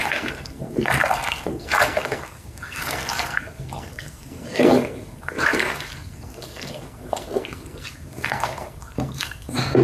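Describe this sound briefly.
Homemade liquid laundry soap splashing and dripping as it is lifted and poured back into a plastic basin, in a string of irregular pours. The pours show how fully liquid the mixture has become from the citric acid.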